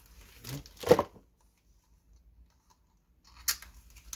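Small paperboard product boxes being handled: one short loud scrape about a second in, then near the end a run of clicks and rustling as a box flap is opened.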